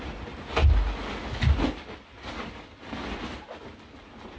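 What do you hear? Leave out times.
Plastic wrapping on a rolled mattress-in-a-box crinkling and rustling as it is pulled off and handled.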